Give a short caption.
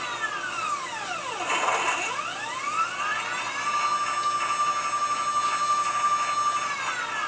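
CNC wire bender's motor whining through its automatic bend cycles on 5/32 piano wire.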